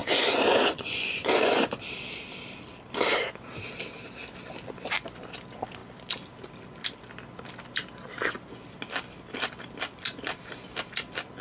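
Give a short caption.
Close-miked eating: steady chewing and mouth smacking.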